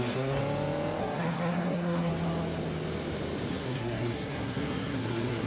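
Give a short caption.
Motorcycle engine running on the road, its pitch climbing and falling again and again as the rider accelerates and eases off.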